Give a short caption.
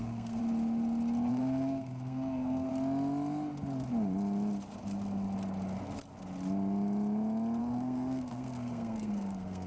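BMW E36 M3's straight-six engine, heard from inside the cabin, repeatedly revving up and falling away as the car accelerates and brakes through an autocross course.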